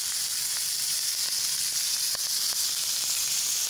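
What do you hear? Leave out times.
Steak with herb butter sizzling on a hot griddle plate over coals.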